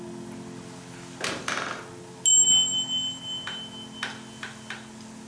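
Grand piano notes ringing on and slowly fading, then a sharp clink about two seconds in that rings briefly with a high, bell-like tone, followed by a few light clicks and knocks as things are handled at the piano.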